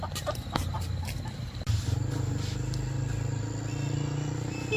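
Chickens clucking with scattered clicks and scratching. About two seconds in, the sound breaks off and gives way to a steady low hum with a few faint high peeps.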